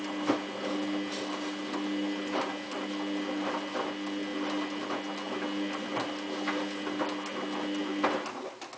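Samsung WF8804RPA washing machine's drain pump running with a steady hum, water gurgling and clicking through it as the rinse water is pumped out; it starts abruptly and cuts off about eight seconds in.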